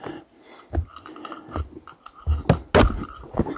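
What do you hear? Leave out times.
Footsteps crunching and scuffing on a dry, gritty dirt trail: an irregular run of short crunches with low bumps, starting abruptly after silence.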